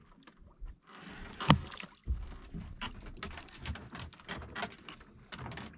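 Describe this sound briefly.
Small boat at sea: water washing and slapping against the hull, with scattered knocks and clicks from handling the gear aboard.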